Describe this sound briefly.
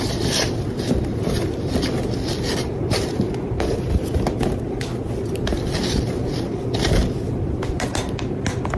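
A clear plastic bubble balloon being handled by hand: scattered crinkles, rubs and light clicks of fingers on the plastic film, over a steady low hum.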